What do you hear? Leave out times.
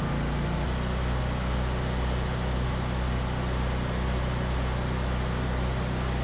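Wood-Mizer LT40 band sawmill's engine running steadily.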